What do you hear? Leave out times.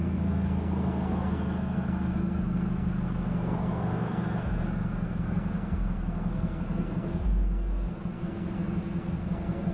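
Mazda 3's 2.3-litre four-cylinder engine pulling through the gears.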